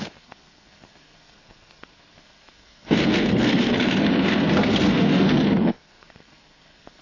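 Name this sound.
noise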